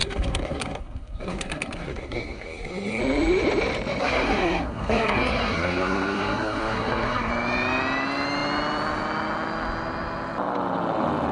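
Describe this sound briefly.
Electric quad bike's brushless motor, fed by a sensorless speed controller, stuttering with rapid clicks as it struggles to get going from a stop.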